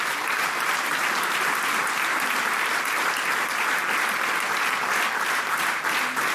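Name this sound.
audience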